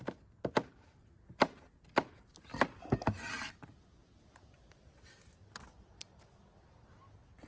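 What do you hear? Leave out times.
Cleaver chopping bell peppers and onions on a wooden cutting board.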